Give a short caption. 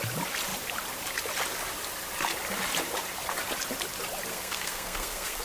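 Lake water lapping and splashing at the shore in a steady wash of small splashes.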